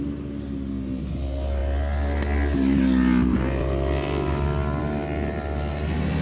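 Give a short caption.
Motorcycle engines revving and passing on the road, the pitch climbing and falling again and again.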